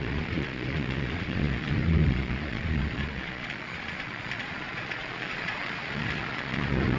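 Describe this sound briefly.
Rainstorm.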